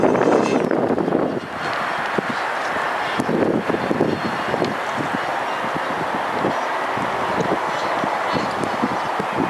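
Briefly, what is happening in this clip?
Electric ducted fans of an RC A-10 model jet running steadily as it flies in and lands, heard as an even rushing whine.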